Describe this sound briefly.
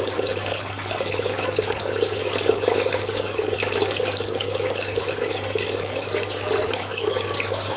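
Water running steadily in an aquarium over a low pump hum; the hum drops out briefly a few times.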